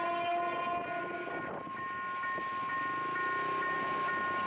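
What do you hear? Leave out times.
Diesel passenger locomotive sounding its multi-note air horn in two long blasts.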